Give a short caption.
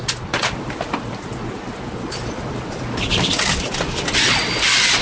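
Clicks and small handling noises from wires and parts.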